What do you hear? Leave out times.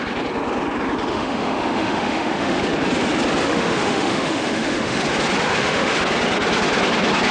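Peppercorn A1 Pacific steam locomotive running past at speed with a fitted freight, a dense rushing noise of exhaust and wheels on rail that grows steadily louder as it approaches.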